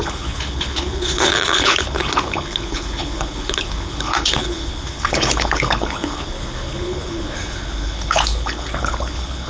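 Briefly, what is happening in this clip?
Scottish terrier blowing bubbles in water: irregular short bursts of bubbling.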